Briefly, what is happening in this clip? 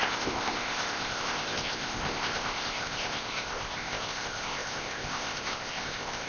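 Steady rain falling, an even rush of noise that does not change.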